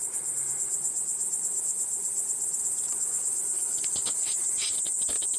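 Crickets trilling: a dense, fast-pulsing high chirr that grows louder near the end. A short cluster of clicks and rustles comes about three and a half to five seconds in.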